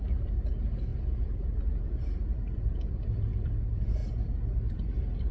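Steady low rumble of a car idling, heard inside the cabin, with a low hum that grows stronger for a second or two past the middle.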